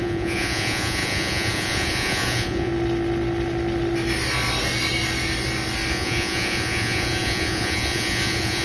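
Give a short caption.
Brass trombone bell being buffed with compound on a spinning cloth buffing wheel driven by an electric motor: a steady hiss of the wheel rubbing the metal over the motor's hum.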